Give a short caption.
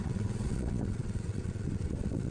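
A 1975 Case 224 garden tractor's engine running steadily, powering a homemade hydraulic log splitter, with scattered sharp knocks and cracks as logs are split.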